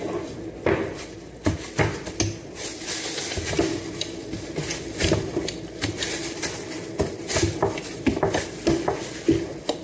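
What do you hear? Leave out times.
Gloved hands working a sheet of bread dough on a tabletop: frequent, irregular knocks and taps against the table over a steady low hum.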